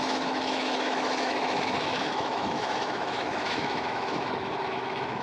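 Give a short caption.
A steam-hauled train of carriages behind an A4 Pacific locomotive running away into the distance, its rumble and rail noise fading steadily.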